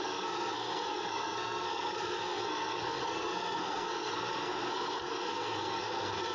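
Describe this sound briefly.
Corded electric leaf blower running steadily, blowing air into the compressor inlet of a Schwitzer S300 truck turbocharger to spin it up for a homemade turbocharger jet engine start.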